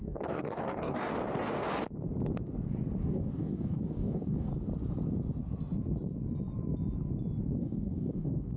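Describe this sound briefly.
Airflow rushing over the camera microphone in flight under a paraglider wing, steady and low.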